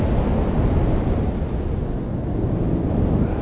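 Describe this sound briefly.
Steady rush of wind noise, heaviest in the low end, with no distinct events.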